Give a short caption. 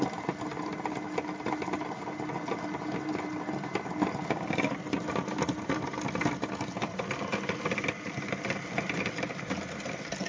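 Cast-iron meat grinder running steadily with a mechanical hum and dense crackle as it shreds uninflated rubber balloons.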